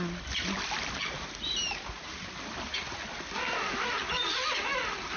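Birds calling over a pond at feeding time: harsh, wavering calls that come thickest in a busy stretch past the middle, with a few sharp splashes of thrown fish hitting the water.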